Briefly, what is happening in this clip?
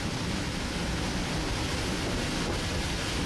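Steady rushing rumble of a Metro-North M2 electric multiple-unit railcar running at speed, heard from on board.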